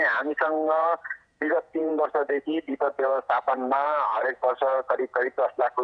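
Speech only: one voice talking steadily with short pauses, thin and narrow like a voice heard over a telephone line.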